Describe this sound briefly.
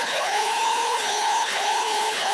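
Traxxas Revo RC monster truck's small nitro engine revving in quick blips as the truck spins donuts.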